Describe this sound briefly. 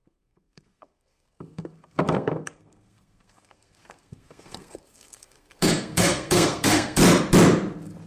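Hammer striking a corner chisel to square the corner of a router-cut vent opening in a hardwood floor.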